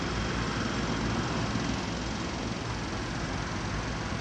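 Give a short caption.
Steady city street noise: a continuous, even wash of traffic with no distinct events.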